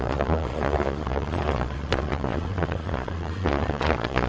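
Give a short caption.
Wind rushing over the phone's microphone on the open deck of a moving ferry, loud and uneven, over the steady low hum of the ferry's engines.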